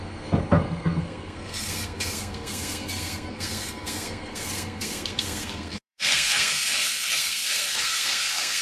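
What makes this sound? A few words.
spray can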